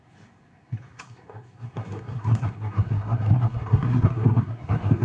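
A bar of glycerin soap being grated on the coarse side of a stainless steel box grater: a rapid rasping scrape of quick repeated strokes, starting about a second in and getting louder.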